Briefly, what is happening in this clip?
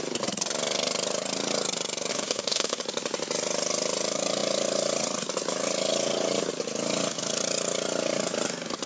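Riding lawn mower's small engine running steadily at speed as it is driven around, its pitch rising and falling slightly.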